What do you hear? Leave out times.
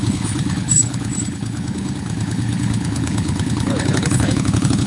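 A procession of motorcycles, mostly cruisers, rolling slowly past one after another, their engines making a steady low rumble.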